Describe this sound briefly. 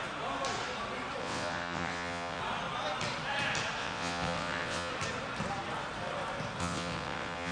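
Volleyball being played on an indoor gym court: several players' voices calling and chattering over one another, with repeated sharp thuds of the ball being hit and landing, echoing in the large hall.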